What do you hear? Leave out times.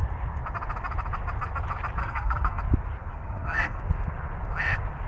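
Canada geese honking and clucking.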